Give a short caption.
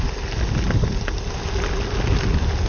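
Wind rushing over the microphone of a handlebar-mounted camera on a moving bicycle, with the tyres crunching over a gravel road and short knocks and rattles from the bike on the bumps.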